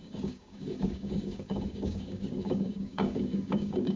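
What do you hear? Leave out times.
Hands turning and handling a knurled steel shaft held on a center in the lathe chuck.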